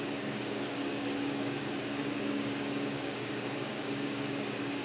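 Steady background hum with one low, even tone over a soft hiss, like a running fan or appliance.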